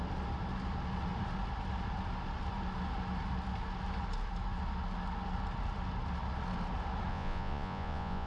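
Wind rushing over a bicycle-mounted action camera's microphone at about 45 km/h, with bicycle tyres humming on the asphalt: a steady, heavy low rush with a constant hum above it.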